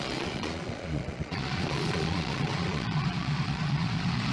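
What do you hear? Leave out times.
CC 206 diesel-electric locomotive horn.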